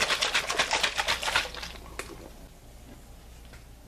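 A fast clicking rattle, about ten clicks a second, for the first two seconds, then one more click and the sound dies away.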